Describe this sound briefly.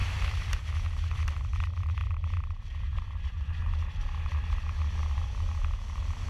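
Chevrolet Camaro V8 engine pulling hard at speed, heard inside the car with heavy wind and road rumble.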